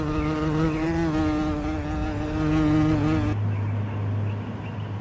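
A flying insect buzzing steadily, its pitch wavering slightly as it moves about. The buzz stops suddenly about three and a half seconds in, leaving a faint low hum.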